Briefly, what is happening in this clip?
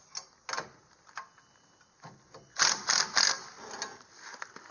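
Cordless impact driver rattling in short bursts as it loosens the bolts on a boat trailer's winch stand.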